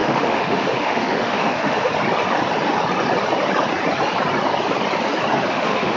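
Beechcraft S35 Bonanza in flight, a steady rush of airflow and engine noise that stays even in level throughout.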